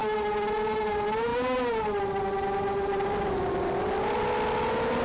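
The brushless motors (Cobra 2204 2300KV) of a 180 mm FPV racing quadcopter whine, heard through the onboard camera. The pitch holds steady and sags slightly about two and four seconds in, splitting into two close tones. Near the end the whine rises as the throttle comes up during a dive toward the grass.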